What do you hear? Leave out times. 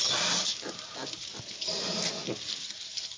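Newborn piglets and their sow grunting in short, irregular bursts.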